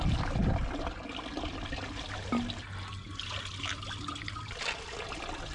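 Water trickling from the tap of a village drinking fountain.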